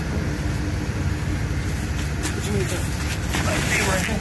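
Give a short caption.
Vehicle engine idling: a steady low hum, with a few scattered knocks from handling.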